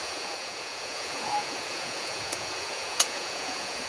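Steady rushing of a large river, with frogs calling in a steady high chorus over it. Two sharp clicks come past the middle, the louder one about two and a half seconds in.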